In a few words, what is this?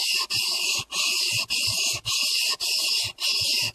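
sharpening stone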